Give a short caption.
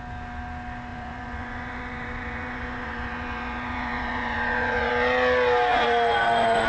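Skywalker 1880 radio-controlled plane's electric motor and propeller flying a low pass: a steady whine that grows louder as it approaches.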